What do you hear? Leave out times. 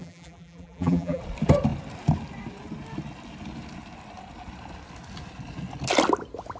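A plastic toy monster truck's wheels clattering and knocking over wooden craft sticks and blocks in irregular bursts.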